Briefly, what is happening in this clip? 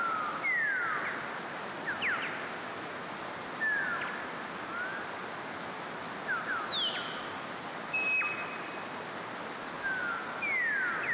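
Mountain stream rushing steadily over rocks, with small birds chirping and whistling in short bursts of quick sweeping and level notes throughout.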